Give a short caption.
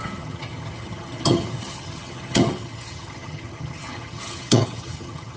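Pork and cabbage sizzling in a non-stick wok while a wooden spatula and a metal ladle stir them, knocking against the pan about half a dozen times.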